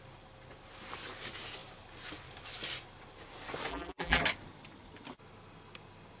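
Clothing rustling as two people hug, the nylon of a padded winter parka giving several soft rustles. A brief louder rustle comes about four seconds in, after a cut.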